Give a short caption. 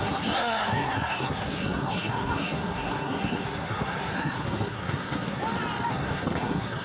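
Wind buffeting the microphone over a steady rush of road and engine noise from a moving donkey cart with motorcycles riding alongside, with people shouting throughout.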